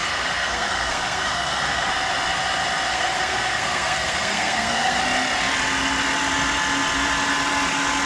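Handheld hair dryer blowing steadily, heating a fan-controller temperature sensor. About halfway a low hum rises in pitch and then holds steady as the power station's 12 V cooling fans spin up, triggered by the heat; the dryer cuts off at the end.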